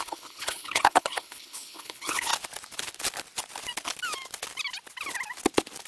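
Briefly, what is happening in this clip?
A long steel crowbar jabbing and prying at a mower deck frozen into packed snow and ice: a run of irregular sharp knocks, scrapes and crunches.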